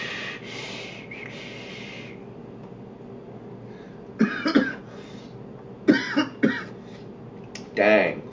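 A long drag on a squonk-mod vape, air hissing through the atomizer for about two seconds. Then a man coughs in two short fits, about four and a half and six seconds in: a dry hit, the wick running dry and needing to be squonked.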